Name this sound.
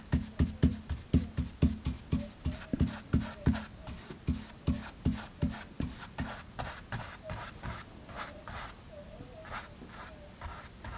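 paintbrush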